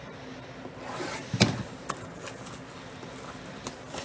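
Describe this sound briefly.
Fingers handling a shrink-wrapped cardboard trading-card box and picking at its plastic wrap: faint crinkling with a few sharp taps and clicks.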